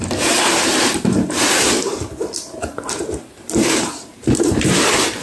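Cardboard box being handled and turned over by hand: irregular rustling and scraping of the cardboard, with a couple of sharp knocks a little past the middle.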